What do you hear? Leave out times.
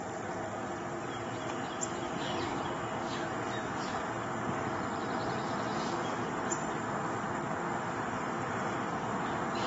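Outdoor ambience of insects chirring at a high pitch, stopping and starting, over a steady hiss.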